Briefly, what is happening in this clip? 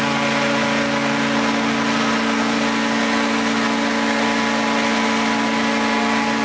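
Airboat running at speed across the marsh: the engine and propeller make a loud, steady drone.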